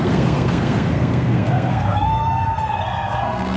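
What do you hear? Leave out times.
Sports-car engines revving hard in an echoing underground car park.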